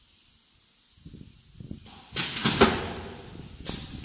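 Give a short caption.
Short bursts of air hiss from a pneumatic pouch filling and sealing machine.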